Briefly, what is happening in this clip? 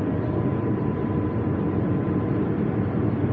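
Steady cabin noise of an Airbus A350 airliner during descent: the even rush of its engines and airflow heard from a window seat.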